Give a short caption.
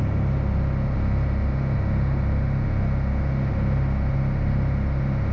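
Passenger ferry's engine running steadily under way, with water rushing along the hull.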